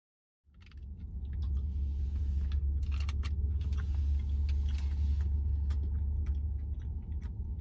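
A person chewing a bite of a soft peanut-butter protein bar with cookie pieces, small irregular wet clicks and crackles of the mouth, over a steady low rumble inside a car's cabin. It opens with a moment of dead silence before the chewing comes in.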